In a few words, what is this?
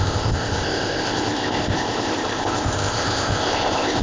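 RC truck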